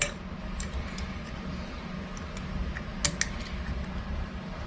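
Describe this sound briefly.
Scattered light metallic clicks and taps of a hex key and the K24 turbocharger's cast housings being handled, over a low steady hum.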